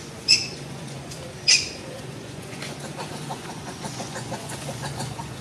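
Two short, high chirp-like animal calls about a second apart, over a faint steady low hum. From about halfway there is faint rapid chattering.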